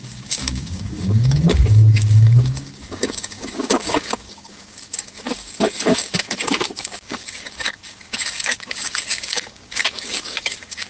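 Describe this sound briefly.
Scattered clicks, clinks and light knocks of small metal parts, wires and hand tools being handled while an old electric motor's terminal box is taken apart.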